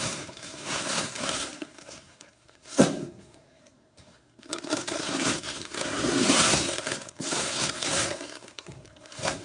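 Broken brick rubble being scraped and loaded into a metal wheelbarrow: gritty scraping and crunching in bursts of about a second, with one sharp knock about two and a half seconds in.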